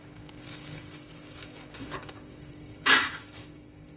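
Plastic cling film being crinkled and peeled off a glass bowl: soft rustles, then one louder crackle about two and a half seconds in, over a faint steady hum.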